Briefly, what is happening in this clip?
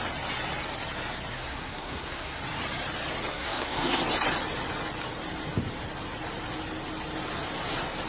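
Fabric of a backpack rubbing and rustling against a body-worn camera's microphone, with a few soft knocks as it is handled, over a steady background hum.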